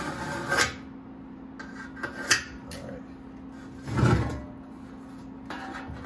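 A line being scored into an amplifier chassis panel: about a second of scratching rub that ends in a sharp click. Then a few clicks and a dull thump about three and a half seconds in, as the panel and tool are handled, over a steady low hum.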